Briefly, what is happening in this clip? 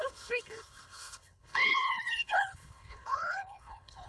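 Children's high-pitched voices calling "Come on!" and exclaiming excitedly in short bursts.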